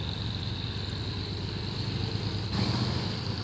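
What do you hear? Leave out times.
Passenger train hauled by a diesel locomotive pulling out: one short horn blast.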